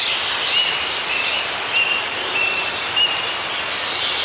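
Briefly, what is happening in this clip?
Dense chorus of birdsong: many overlapping high chirps, rapid trills and falling whistles, continuous and steady in level.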